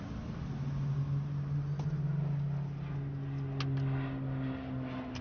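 A motor engine running steadily with a low, slightly wavering hum, with a few light clicks of brake parts being handled.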